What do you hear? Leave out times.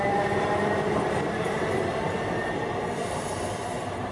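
ScotRail electric multiple unit pulling away, its traction motors whining in a rising pitch over the rumble of wheels on rail.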